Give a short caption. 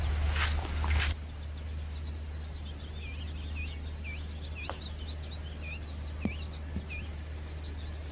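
Mostly near silence with faint bird chirps.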